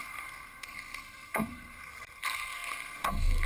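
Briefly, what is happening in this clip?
Ice hockey play: skate blades scraping the ice and several sharp knocks of sticks and puck.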